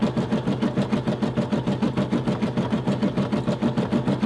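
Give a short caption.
Brother computerized embroidery machine sewing, a fast, even run of needle strokes as it stitches an outline around a filled triangle.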